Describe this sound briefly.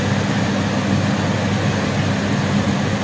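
Steady hum of a kitchen fan running, with a low drone underneath.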